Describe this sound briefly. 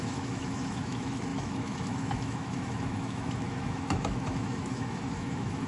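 Sliced onions frying in oil in a nonstick pan: a steady sizzle with small crackles.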